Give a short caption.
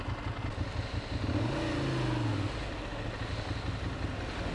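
Ducati Monster 696 air-cooled L-twin motorcycle engine under wind rush that fades as the bike slows.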